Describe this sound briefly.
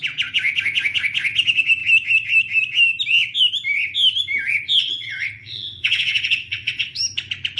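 Chinese hwamei (Garrulax canorus) singing an almost continuous run of fast, varied whistled phrases.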